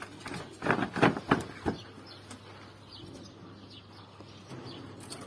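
Domestic pigeons cooing faintly in the background. A quick run of four or five sharp knocks comes about half a second in.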